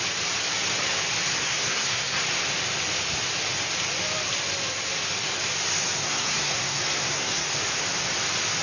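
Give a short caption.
Heavy rain pouring down in a windstorm: a steady, loud hiss of rain.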